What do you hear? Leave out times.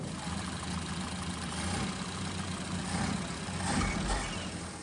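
A car engine running, heard from inside the car.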